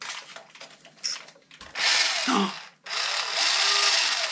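Small electric drive motor of a vintage Nikko RC car whirring with its wheels spinning in the air. A few clicks of handling come first, then a short burst of motor about two seconds in, then steady running from about three seconds in. The motor has come to life after the batteries were turned in their holders to make contact.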